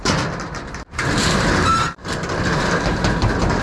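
Corrugated steel roll-up storage unit door being pushed up open, its slats rattling and clattering as it rolls, in three pushes broken by short pauses about a second and two seconds in.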